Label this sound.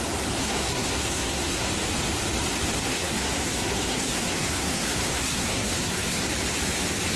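waterfall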